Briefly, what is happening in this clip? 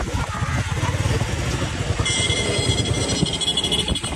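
Motorcycle engine running steadily as the bike rides along, with a low, even hum.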